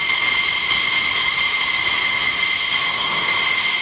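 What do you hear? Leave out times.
F-16 fighter jets' engines whining at taxi power.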